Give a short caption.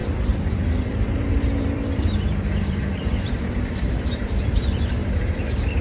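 A distant engine droning steadily, its pitch stepping up and down a few times, over a low outdoor rumble, with faint insect chirping.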